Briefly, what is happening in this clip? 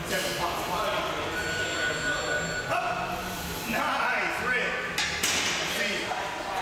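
Indistinct voices throughout.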